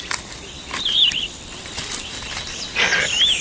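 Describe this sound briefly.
Raccoon's claws scratching and clicking on a box turtle's closed shell, with soft rustles in the grass.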